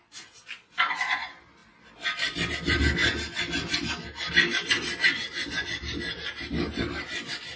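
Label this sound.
hand file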